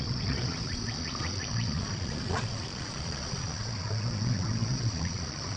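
Shallow trout-stream riffle flowing, with a steady high-pitched buzz over it. About half a second in there is a quick run of faint ticks.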